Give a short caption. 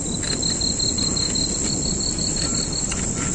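Night chorus of crickets and other insects: a steady high-pitched chirring with a lower, rapidly pulsing trill under it, and a few faint taps.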